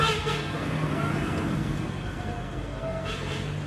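Large team coach's engine running as it rolls slowly past, a steady low hum. Two brief high-pitched sounds come over it, one just after the start and one about three seconds in.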